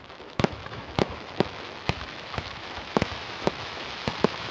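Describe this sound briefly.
Aerial fireworks going off.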